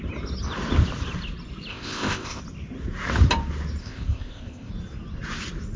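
Four short rustling, scraping bursts, the loudest about three and a half seconds in with a dull thud, as the canvas and frame of a Mahindra Thar's folding soft top are handled, over birds chirping.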